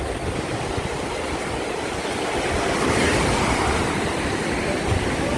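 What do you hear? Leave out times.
Small waves breaking and washing up a sandy beach.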